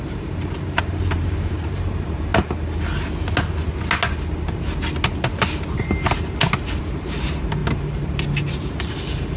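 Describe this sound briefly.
Plastic bottom cover of an Acer Aspire 3 laptop being pressed back onto the chassis by hand, its retaining clips snapping into place in scattered sharp clicks over a low rubbing and handling noise.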